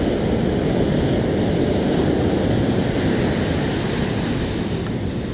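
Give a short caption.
Ocean surf washing up the beach, a steady rushing noise, with wind blowing on the microphone.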